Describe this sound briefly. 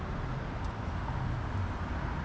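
Street traffic passing.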